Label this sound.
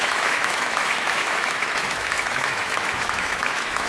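applause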